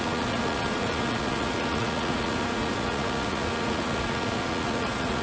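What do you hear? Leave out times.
Steady whine of an FPV aircraft's electric motors and propellers held at an even throttle, several unchanging tones over a rush of wind noise.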